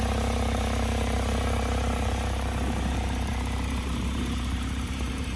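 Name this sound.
car engine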